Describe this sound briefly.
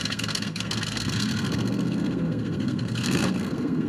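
A Buick's straight-piped exhaust, heard close at the tailpipe.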